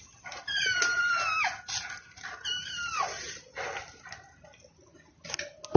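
Kitten meowing twice, two high calls that each fall in pitch, among scattered light clicks, with a sharp knock near the end.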